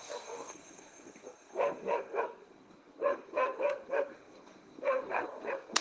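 A dog barking faintly in three quick runs of four to six barks each. A sharp click comes near the end.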